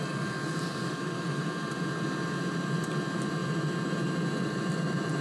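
Webasto water heater firing up just after its burner has lit. The combustion fan runs with a steady whine over the noise of the burner, and the sound slowly grows louder.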